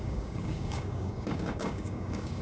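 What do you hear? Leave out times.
Cardboard toy packaging being handled and pulled apart: scattered light knocks, taps and scrapes at irregular intervals.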